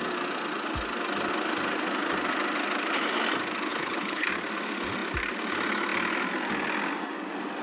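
A motor running steadily, giving a dense, even mechanical drone with irregular low thumps underneath.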